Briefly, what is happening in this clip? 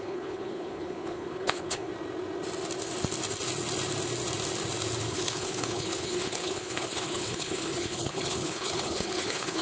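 Stick (arc) welding on thick steel plate.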